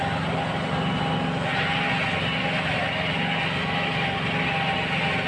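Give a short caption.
Compact farm tractor's diesel engine running steadily under load while tilling a field, heard from on the tractor itself.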